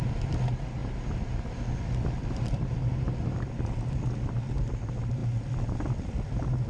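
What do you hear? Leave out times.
Wind buffeting an action camera's microphone on a road bike moving at speed, over the low steady rumble of tyres on asphalt.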